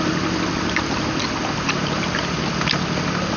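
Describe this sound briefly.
Eating at a table: scattered sharp clicks and a few short ringing clinks of a metal spoon against a bowl and glass, with mouth and chewing sounds, over a steady low hum.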